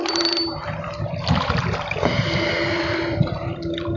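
Small water lapping at a lakeshore under a faint steady hum, with a few light clicks near the start from a spinning reel being handled.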